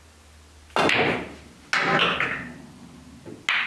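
Pool shot: a sharp clack about a second in as the cue strikes the cue ball and it hits the object ball, then more ringing clacks of pool balls colliding with each other and the rails, another loud one near the end.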